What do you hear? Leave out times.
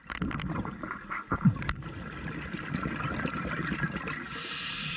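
Scuba diver breathing through a regulator underwater.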